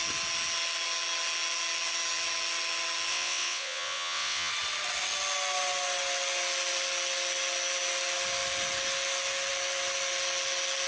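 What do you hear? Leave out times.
Angle grinder with a flap disc running steadily under load, grinding the raised '12 valve' lettering off a painted valve cover: a steady motor whine over a harsh grinding hiss.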